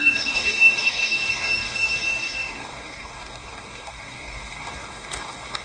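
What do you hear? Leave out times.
Shallow water trickling.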